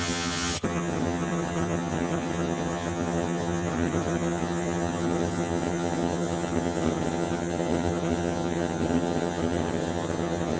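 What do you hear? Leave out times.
Waterfall cascading over rocks: a steady rushing of falling water.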